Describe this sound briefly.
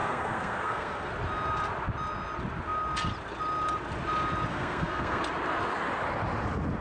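Dump truck reversing.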